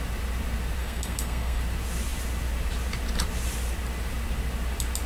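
A few faint clicks from working a computer mouse and keyboard: a pair about half a second in, one near the middle and another pair near the end, over a low steady hum.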